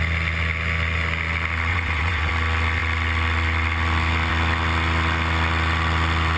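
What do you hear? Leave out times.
A paramotor's engine and propeller running steadily in flight.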